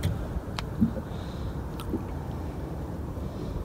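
A steady low rumble with a few faint, sharp clicks as a small largemouth bass is handled and the lure worked free of its mouth.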